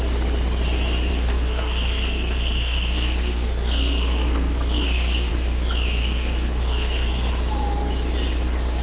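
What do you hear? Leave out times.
Tropical forest insect chorus: a steady high-pitched drone.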